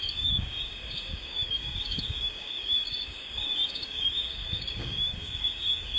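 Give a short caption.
Insects chirping in a steady, regularly pulsing chorus, over low rumbling noise.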